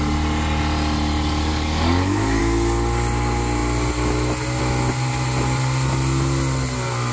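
Yamaha outboard motor driving a speedboat, its revs climbing about two seconds in and then holding steady at speed, easing off slightly near the end.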